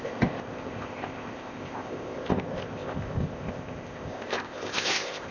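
Wind on the microphone over choppy sea water washing, with a few faint knocks and a short rushing hiss about four and a half seconds in.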